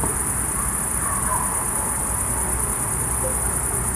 Soundscapes > Nature
The sounds of crickets, distant road, wind and dogs. Gear: - Tascam DR100 Mk3 - Rode NT4